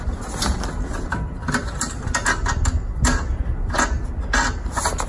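Irregular light clicks and taps from loosening a propane tank's mounting bracket by hand.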